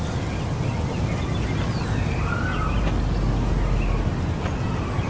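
Steady outdoor background noise with a few faint bird chirps about one and a half to three seconds in.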